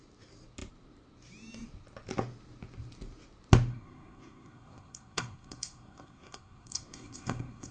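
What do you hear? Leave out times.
Smartphone parts being handled on a wooden tabletop: irregular sharp clicks and taps of plastic and metal, with light rustling between them.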